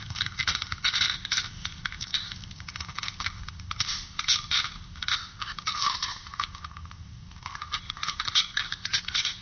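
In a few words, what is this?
hand percussion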